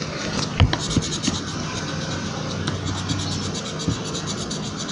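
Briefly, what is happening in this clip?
Coloured pencil scratching back and forth on paper as an area is shaded in.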